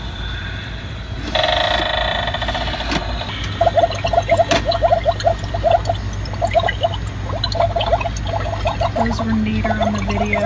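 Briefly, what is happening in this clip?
Battery-powered Halloween decorative book boxes playing short recorded spooky sound clips from their built-in speakers, one after another as their buttons are pressed. The first clip is a high wavering tone, and a few sharp clicks come between the clips.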